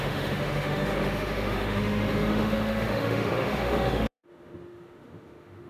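A vehicle's engine running with a loud rushing noise as it drives through floodwater. About four seconds in, the sound cuts off abruptly to a much quieter, steady hum inside a car.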